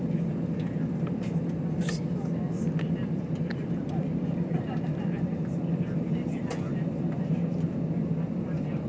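Steady drone of an airliner's engines heard inside the passenger cabin, a low even hum with a few faint scattered clicks.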